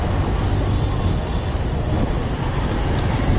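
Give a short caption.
Motorcycle being ridden: a steady rush of wind, engine and road noise.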